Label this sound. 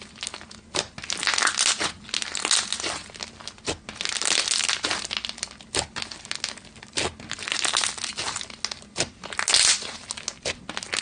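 slime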